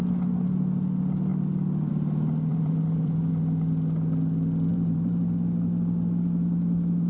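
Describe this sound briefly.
2008 Ford F-250's 6.4-litre Power Stroke twin-turbo V8 diesel pulling hard up a steep grade with about 12,000 pounds in tow, heard inside the cab.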